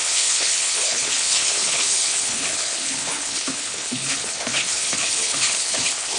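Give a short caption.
Meat and julienned carrots sizzling in hot oil in a cast-iron kazan, at the meat-and-carrot frying stage of plov.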